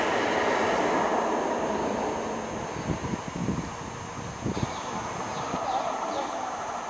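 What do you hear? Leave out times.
Alstom Citadis Dualis tram-trains going by on the electric line, with a steady motor whine and the clack of wheels over rail joints.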